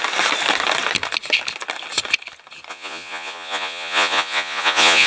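Rustling and crinkling handling noise: irregular crackly clicks, with a brief lull about two seconds in.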